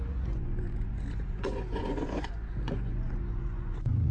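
Freestyle scooter wheels rolling on skatepark concrete, with a scraping grind about one and a half seconds in as the scooter slides along a concrete curb. The rolling rumble gets much louder near the end.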